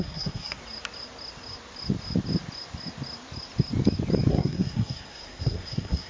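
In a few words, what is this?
cricket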